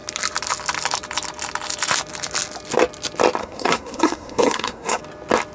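A small plastic sweet wrapper being crinkled and torn open by hand: a run of crisp crackles, denser in the first half and louder and more spaced out in the second half.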